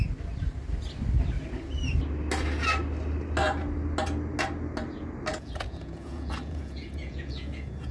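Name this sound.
frying pan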